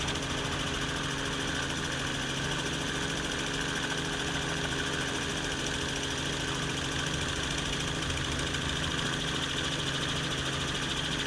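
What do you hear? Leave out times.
Helicopter engine and rotor, heard from inside the cabin: a steady drone with a constant low hum.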